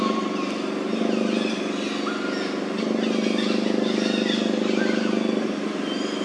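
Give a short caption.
Steady engine hum running without a break, with short high chirps scattered through it.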